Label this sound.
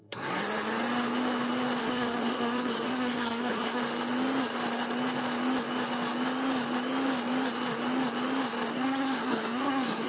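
blender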